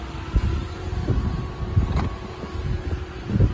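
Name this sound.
SUV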